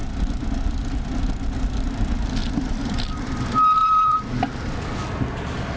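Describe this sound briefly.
A car driving slowly through a turn, its engine and road noise a steady low rumble heard from inside the cabin.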